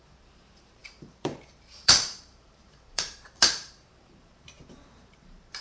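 Tegu magnetic hardwood blocks clicking together and knocking on the table as they are picked up and placed: a series of about seven sharp wooden clicks, the loudest two about one and a half and three seconds in.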